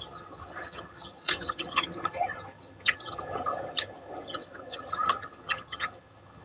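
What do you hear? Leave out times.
Close, wet chewing and sucking sounds of a lemon slice being eaten, scattered clicks throughout.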